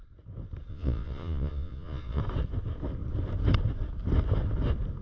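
Skis hissing and scraping over snow on a downhill run, with wind rumbling on the microphone. It is quiet for the first second, then builds, with a few short sharper scrapes along the way.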